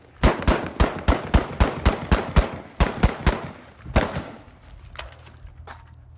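An AR-15 rifle, an M4A1 Block 1 SOPMOD clone in 5.56 mm, firing a fast string of sharp shots, about four a second with one brief pause. The shots stop about four seconds in, and a few fainter scattered shots follow.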